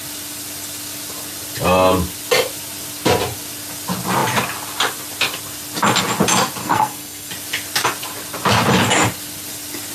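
Scattered light clicks and knocks of kitchen items being handled, with a few short murmurs of a man's voice and a faint steady hum underneath.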